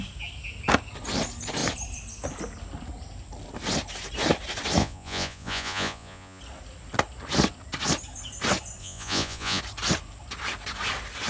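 Hand laundry: a plastic scrub brush scrubbed in quick runs of strokes over a soapy, wet cloth on a wooden plank, over a steady high insect drone and a few bird chirps. Near the end it cuts to quieter room tone.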